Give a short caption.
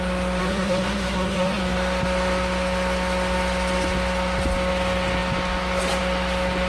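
Small clip-base desk fans running: a steady motor hum with the whirr of moving air, and light rustling of shredded paper blown about.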